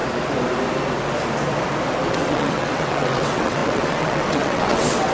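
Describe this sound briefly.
Steady, fairly loud hiss of background noise through an open microphone, with a faint low hum underneath.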